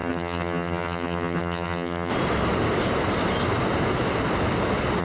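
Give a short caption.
Steady rushing of a mountain river: an even, unbroken wash of flowing water.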